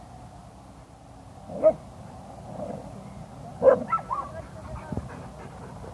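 Dogs at play: two sharp barks about two seconds apart, the second followed by a few short higher yips.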